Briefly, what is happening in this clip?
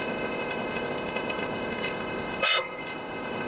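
Steady engine hum, a low drone with overtones that slowly grows louder.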